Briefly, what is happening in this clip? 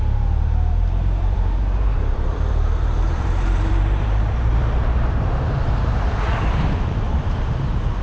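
Steady low rumble of a car driving through city streets.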